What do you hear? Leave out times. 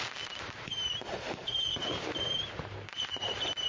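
A consumer fireworks cake firing a string of aerial shots that burst overhead with bangs and pops.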